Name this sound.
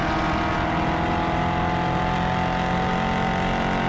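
car engine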